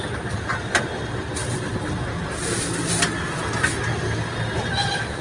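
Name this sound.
street ambience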